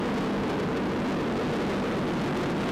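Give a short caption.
Loud, steady drone of running military aircraft engines, an even rushing noise that does not let up.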